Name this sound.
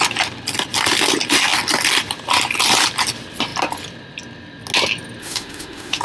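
packaging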